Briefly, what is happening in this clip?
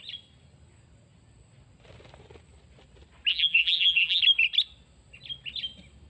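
Sooty-headed bulbul (kutilang) calling.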